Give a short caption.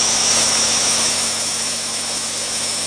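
Plank toy oscillating engine running fast.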